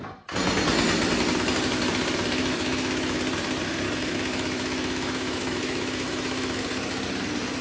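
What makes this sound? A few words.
chainsaw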